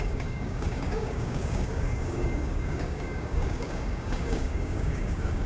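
Freight train of lumber-loaded centerbeam flatcars rolling past, a steady rumble of wheels on rail that grows a little louder near the end.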